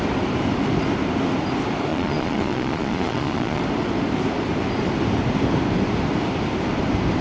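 Loaded double-deck car-transport freight wagons rolling past, a steady, even noise of wheels running on the rails.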